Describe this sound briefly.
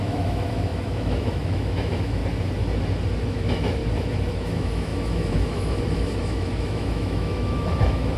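Hankyu Takarazuka Line commuter train running at speed, heard from inside the car: a steady rumble of wheels on rail with a faint steady whine and a few light clicks.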